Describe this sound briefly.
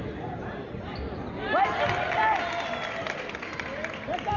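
Basketball bouncing on a hardwood gym floor during a game, with a background of spectators' voices.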